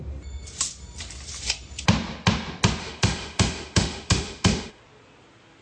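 Hammer blows on wood: a few lighter taps, then eight even, hard strikes at about three a second before it stops.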